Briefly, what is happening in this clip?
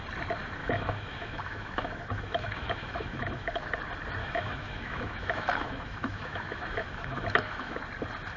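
Choppy lake water slapping and splashing against a kayak's hull, with irregular sharp splashes over a steady rush of water.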